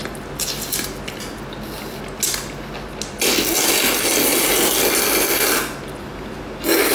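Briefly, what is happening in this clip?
Loud wet slurping as a chili-coated octopus tentacle is sucked into the mouth.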